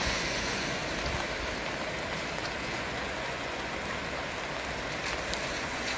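Steady rushing of a fast-flowing, muddy river.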